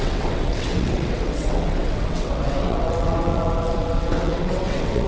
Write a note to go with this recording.
Ten minute meditation in St Marys Minster Church. Parishioners chat as they leave the eucharist service, a till bleeps as Christmas cards are sold for charity on one side of the nave. On the other side, tea and biscuits are offered to visitors (Spaced pair of Sennheiser 8020s with SD MixPre6).